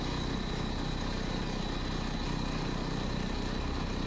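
CNC router's spindle driving a small carbide insert cutter through steel, a loud, steady, rough cutting noise with a steady high whine. The machine is vibrating hard: the deep slotting cut sets up oscillations.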